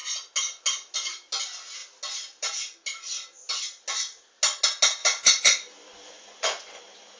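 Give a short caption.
Hoover front-loading washing machine tumbling a soapy load of coloureds in its main wash, with irregular clattering clicks as the load drops in the drum.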